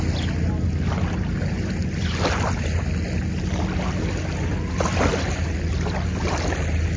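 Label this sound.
lake waves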